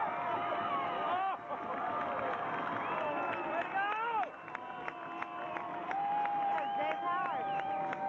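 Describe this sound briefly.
Football crowd in the stands, many voices overlapping in shouts and cheers.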